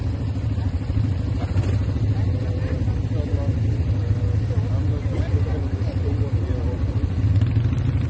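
Quad bike engine running steadily at low revs close by, with a fast even firing pulse.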